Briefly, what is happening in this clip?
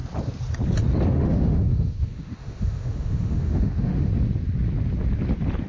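Wind buffeting the microphone: a loud low rumble that swells and fades in gusts, with a few light clicks.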